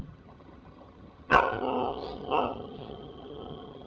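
Siberian husky barking twice. The first bark is sudden and loud about one and a half seconds in, the second comes about a second later, and each trails into a held, pitched note.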